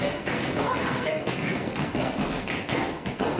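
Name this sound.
hand tapping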